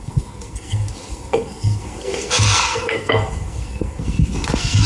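Wooden rolling pin rolling out dough on a granite counter: soft rhythmic thuds about every 0.7 seconds as it goes back and forth, with light knocks and clicks as the pin and dough disc are handled.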